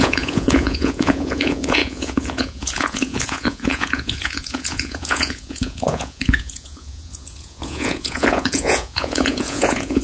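Close-miked chewing of a mouthful of lasagna: a dense run of quick wet clicks and smacks from the mouth, with a quieter pause about six and a half seconds in.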